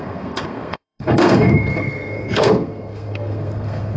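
Two loud metal impacts on the steel hood of a first-gen Dodge W250 pickup, about a second and a half apart, the first leaving a high ringing tone for about two seconds.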